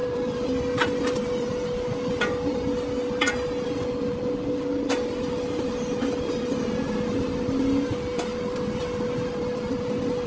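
A machine running with a steady, unbroken hum, with a few sharp clicks and taps over it.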